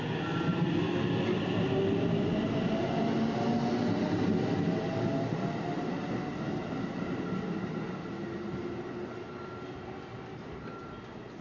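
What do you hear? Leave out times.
JR 313-series electric train pulling through a station, its inverter-driven traction motors whining in several tones that climb slowly in pitch as it accelerates.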